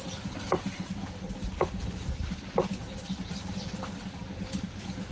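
Three sharp knocks about a second apart, then a fainter one, over a low steady hum.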